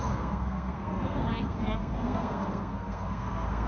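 Outdoor ambience: a steady low rumble with faint, distant talk and a few short, high warbling chirps.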